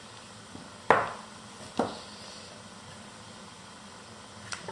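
Two sharp clacks about a second apart as hard objects knock against a ceramic mixing bowl, then a few faint clicks of a metal fork starting to stir in the bowl near the end.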